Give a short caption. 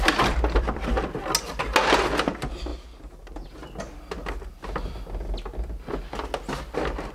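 Intake manifold being lowered onto the engine and set in place by hand.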